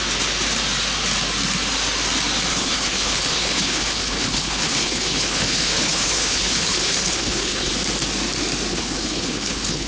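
TOMIX N-gauge Kintetsu 80000 series Hinotori model train running around the track, heard as a faint rolling rattle with scattered small clicks over a steady hiss.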